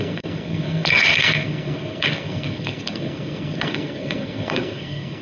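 Sliced almonds sprinkled by hand onto a ceramic platter: a short rustle about a second in, then a few faint, separate clicks as pieces land.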